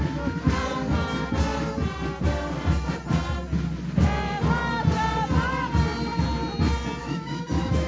Rue du Général de Gaulle, Zuydcoote, France - Carnaval de Zuycoot
Dans le cadre des festivités du Carnaval de Dunkerque
Bande (défilée) de Zuydcoot (Département du Nord)